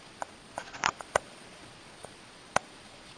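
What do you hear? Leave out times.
Scattered sharp clicks and knocks.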